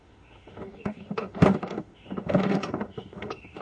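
Wooden-handled hammers clattering and knocking against one another in a plastic bucket as one is rummaged for and pulled out: a quick run of sharp knocks, loudest about one and a half seconds in.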